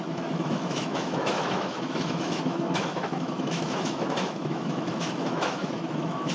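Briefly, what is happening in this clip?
A power forging hammer working a red-hot steel block.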